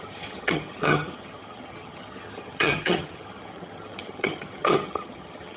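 Cast-iron hand-lever dough press clanking and knocking as its handle is pressed down on a dough ball and its lid is lifted open: about seven short, sharp knocks at uneven intervals.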